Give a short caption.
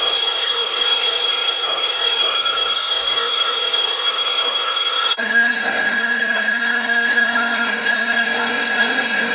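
Large stationary bandsaw running and cutting through an old barn-wood beam: a steady machine hum and whine under the noise of the cut.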